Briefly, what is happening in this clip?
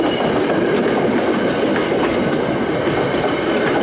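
An NJ Transit passenger train passing close by at speed.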